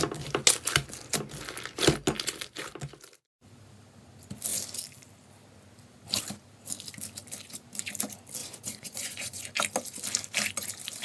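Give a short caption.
Hands squeezing, stretching and tearing thick slime in a bowl: a dense, fast run of crackling and tearing sounds.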